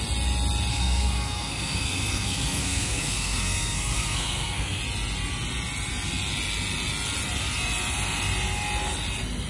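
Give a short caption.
Cordless 12 V pressure washer running with a foam cannon, spraying foam onto a car: a steady spray hiss over a low hum.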